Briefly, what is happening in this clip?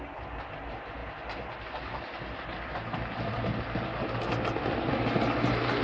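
OO gauge model train approaching on the near track.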